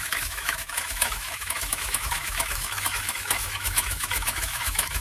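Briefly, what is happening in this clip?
A wire whisk stirring a thin chocolate milk mixture in a stainless steel saucepan: a steady run of quick clicks and scrapes of the wires against the pan.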